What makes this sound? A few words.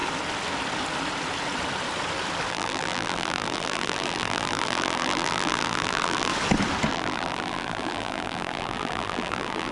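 stream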